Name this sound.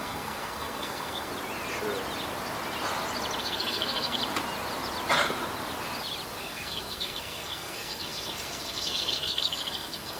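bird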